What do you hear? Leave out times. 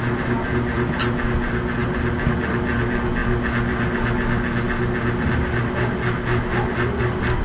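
Steady low hum in a quiet small room.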